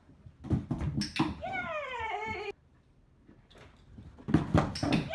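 A dog giving a high, falling whine twice, each cry lasting about a second and coming right after a few sharp knocks.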